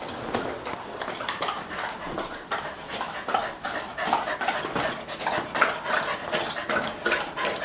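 A collie and a Belgian Tervuren puppy panting at close range, with many short clicks and scuffs among the breaths.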